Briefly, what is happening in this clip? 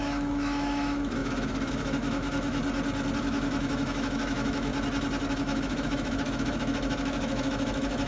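A 40 W CO2 laser cutter raster-engraving MDF.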